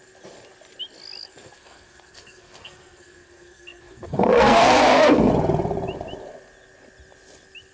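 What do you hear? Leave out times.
A steady night-time insect trill.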